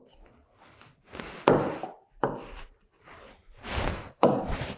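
A run of short knocks and rustling handling noises, about eight in five seconds, with one sharper click about one and a half seconds in.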